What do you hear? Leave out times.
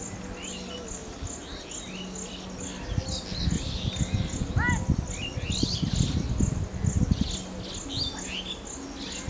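Outdoor ambience.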